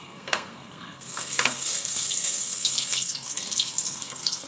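Cooking oil poured from a bottle into a hot steel kadai on a gas stove, hissing steadily from about a second in, with a couple of knocks as the bottle is handled.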